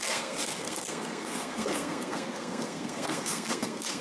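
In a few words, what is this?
packing tape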